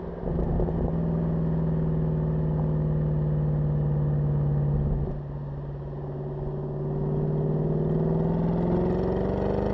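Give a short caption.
Mercedes-Benz CLS 63 AMG V8 exhaust, heard close to the tailpipes while driving. The engine note holds steady.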